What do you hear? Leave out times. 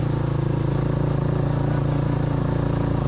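Motorcycle engine running as the bike rides along a dirt track, with a low pulsing exhaust note.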